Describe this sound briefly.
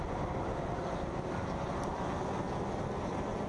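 Stock race car engine running hard at racing speed, heard from aboard the car, with a pack of other race cars around it: a loud, steady din of engine, wind and tyre noise.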